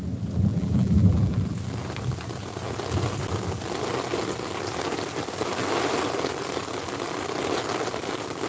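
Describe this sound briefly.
Thunderstorm.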